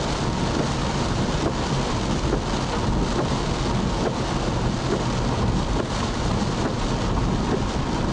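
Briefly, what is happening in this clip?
Heavy rain on the car and tyres on the wet road, heard from inside the car cabin.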